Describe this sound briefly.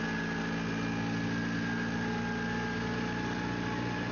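Engine of an open-sided passenger tram running steadily at low speed, heard from on board, with an even, unchanging pitch.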